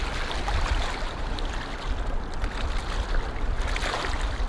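Wind buffeting the microphone in uneven gusts, over small waves lapping against a rocky shoreline.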